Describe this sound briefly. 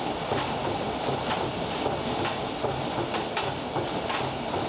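Steamship's 800 hp triple-expansion steam engine running steadily under way, its cranks, connecting rods and valve gear working with a regular, rhythmic mechanical clatter and knocking.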